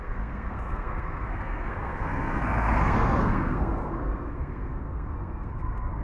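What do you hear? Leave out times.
Steady hum of road traffic.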